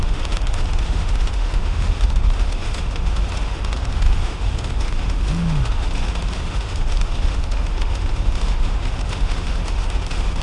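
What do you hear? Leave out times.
Rain hitting the windshield and roof of a 2010 Toyota Camry, scattered drop ticks over the steady low rumble of its tyres on the wet highway, heard from inside the cabin.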